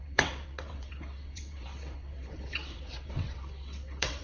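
Close-miked chewing and slurping of juicy watermelon and grapes in a creamy dressing, with soft wet mouth sounds. A metal spoon clicks sharply about half a second in and again near the end, with smaller clicks between.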